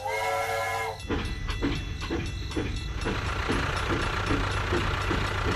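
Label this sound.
toy train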